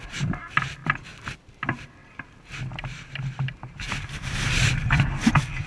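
Mountain bike clicking and rattling as it is manoeuvred through a narrow metal barrier gate, with scattered knocks. In the second half, clothing rubs across the handlebar-mounted camera, making a loud rustling hiss.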